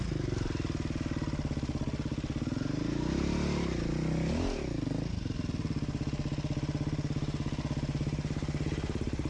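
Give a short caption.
Dirt bike engine running hard under the rider, its revs rising and falling again and again as the throttle is worked.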